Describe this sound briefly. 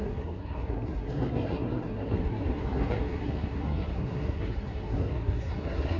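Ome Line electric train running at speed through tunnels, heard from inside the front car. There is a steady low rumble of wheels on rail, with scattered sharp wheel clicks over the track.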